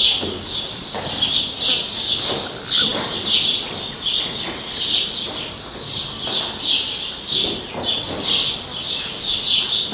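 High-pitched chirping repeated in a steady rhythm, about two chirps a second.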